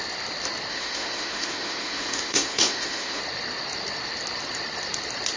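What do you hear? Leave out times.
Crickets chirping steadily in a silence, the comic cue for a line that gets no answer.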